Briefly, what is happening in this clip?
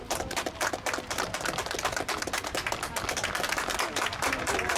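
Applause.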